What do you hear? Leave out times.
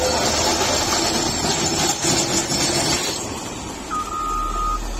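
Caterpillar 120-series motor grader working a gravel road: its diesel engine runs under load and the blade scrapes gravel and stones.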